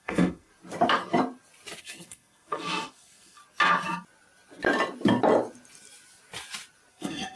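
Wooden offcuts knocking and clattering against each other as they are picked up and set down by hand, a dozen or so separate knocks with the loudest about three and a half seconds in.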